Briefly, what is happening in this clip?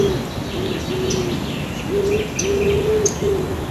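Outdoor birdsong: several small birds chirping and trilling.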